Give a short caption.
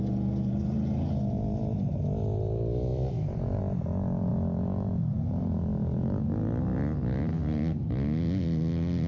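Polaris Sportsman XP 1000 ATV's twin-cylinder engine running hard while riding, its pitch rising and falling repeatedly as the throttle is opened and eased.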